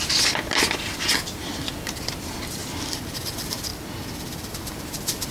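A spice jar being handled and dried oregano shaken out into a palm: a quick cluster of sharp clicks and rustles about half a second in, then faint scattered ticks and rustling.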